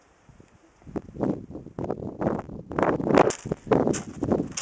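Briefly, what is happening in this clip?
Wind buffeting the camera microphone in uneven gusts.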